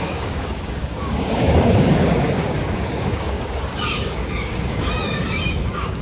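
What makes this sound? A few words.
ocean waves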